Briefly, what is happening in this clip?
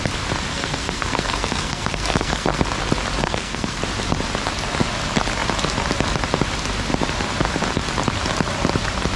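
Heavy rain falling on an umbrella: a steady, dense mass of individual drop hits with no let-up.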